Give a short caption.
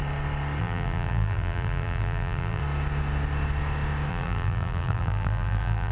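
1984 BMW R100RS air-cooled flat-twin (boxer) motorcycle engine running under way, with wind and road noise.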